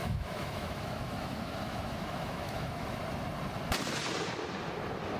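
Backpack flamethrower firing: a sudden heavy onset about a third of half a second in, then a steady rushing noise of the burning fuel jet, with one sharp crack about three and a half seconds in. The sound cuts off abruptly at the end.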